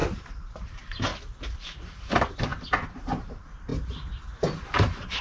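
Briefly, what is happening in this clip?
A series of short knocks and clicks.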